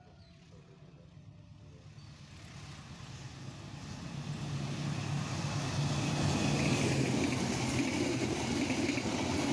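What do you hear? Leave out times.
Passenger train hauled by a diesel locomotive passing close by at speed: the locomotive's engine drone swells as it approaches.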